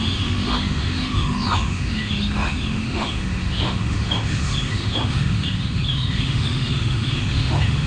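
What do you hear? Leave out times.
Birds chirping continuously.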